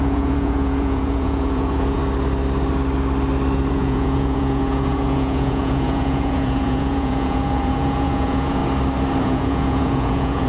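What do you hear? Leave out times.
Diesel-electric locomotive engine idling steadily with a deep rumble and a constant hum.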